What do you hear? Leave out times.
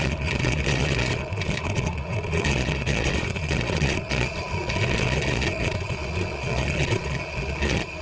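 Wind rushing over the microphone of a camera on a moving bicycle, with a steady low rumble of tyres on asphalt.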